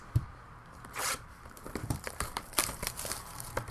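Clear plastic shrink-wrap being torn and crinkled off a sealed box of trading cards. A burst of tearing comes about a second in, followed by scattered crackles and rustles of the plastic.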